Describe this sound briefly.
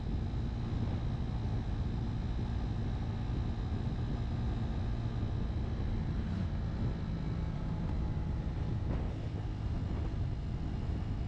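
Motorcycle engine running steadily at road speed, with wind rushing over the camera's microphone.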